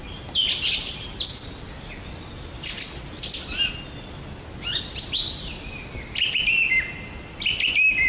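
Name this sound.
chickadee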